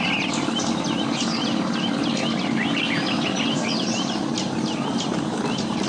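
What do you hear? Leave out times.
Many small birds chirping and twittering, short calls overlapping all the way through, over a steady low hum.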